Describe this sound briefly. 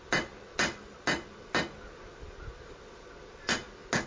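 Hand hammer striking a hot steel knife blank, forged from a lawnmower blade, on an anvil.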